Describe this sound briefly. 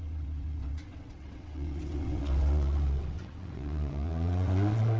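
Volkswagen Golf R's 2.0-litre turbocharged four-cylinder engine idling steadily.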